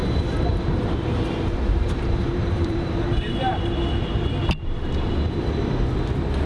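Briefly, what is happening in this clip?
Alexandria Ramleh-line electric tram moving off and rolling past close by: a steady low rumble.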